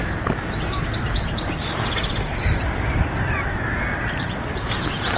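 Songbirds chirping and singing in quick high trills, in two bursts about half a second in and again around four and a half seconds in, with a few lower sliding notes between, over a steady low rumble of outdoor background noise.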